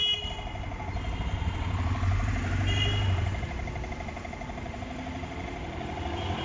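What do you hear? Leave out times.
Busy street traffic with vehicle horns honking.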